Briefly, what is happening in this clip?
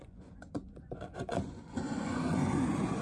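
A cardboard shipping box being slit open with a box cutter. A few scratchy clicks come first.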